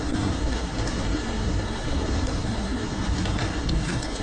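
Sparse light clicks from a computer keyboard and mouse, a few single taps and then a quick cluster near the end, over a faint steady hum.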